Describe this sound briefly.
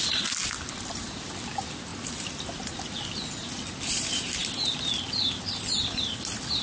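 A bird singing in runs of quick, repeated, descending high notes, several runs in all, over a faint trickling stream.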